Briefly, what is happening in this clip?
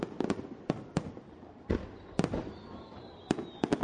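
Aerial fireworks display: a dense, continuous barrage of bangs and crackles from bursting shells, with several whistles falling in pitch running through it.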